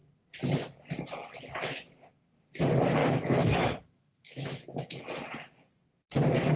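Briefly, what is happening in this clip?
A karateka's forceful breathing and gi rustle as he works through kata moves.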